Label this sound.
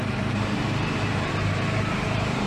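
engine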